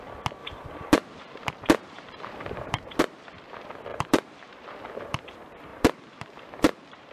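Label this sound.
fireworks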